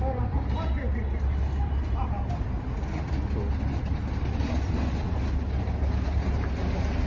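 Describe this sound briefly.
Street traffic: a steady low rumble of vehicles.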